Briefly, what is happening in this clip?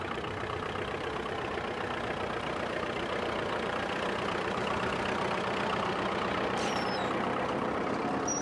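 Vintage Fordson tractor's four-cylinder engine running as it pulls a plough, growing steadily louder as it comes closer.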